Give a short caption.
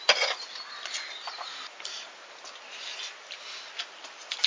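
Dishes and utensils clinking and knocking, scattered short strikes through the whole stretch, with insects heard faintly behind at times.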